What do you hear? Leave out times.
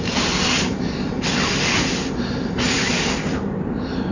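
A child huffing warm breath onto a heat-sensitive, colour-changing silicone pop-it toy to make it change colour: about seven short, breathy exhalations in a row.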